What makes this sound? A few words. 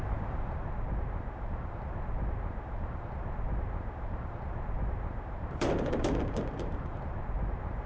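car trunk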